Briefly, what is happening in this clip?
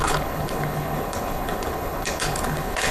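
Scattered sharp clicks and short crackles of a replacement iPhone screen's plastic packaging being handled and unwrapped.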